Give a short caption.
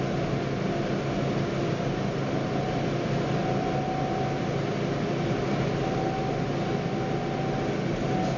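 Cabin sound of a 2010 New Flyer D40LFR transit bus under way, its Cummins ISL diesel engine and Allison six-speed automatic driving.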